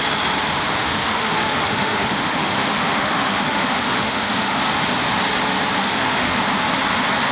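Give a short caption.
Jet airliner engines running steadily, a loud even rushing noise.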